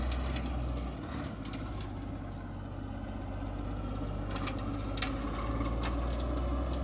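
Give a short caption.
IHC 1055 tractor's diesel engine running steadily.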